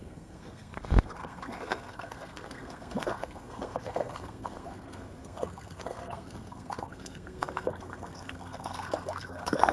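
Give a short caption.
Irregular splashing and sloshing of shallow lake water around a wader's legs.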